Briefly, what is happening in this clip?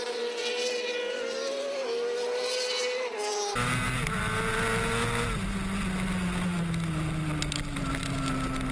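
Racing motorcycle engines at speed on a circuit.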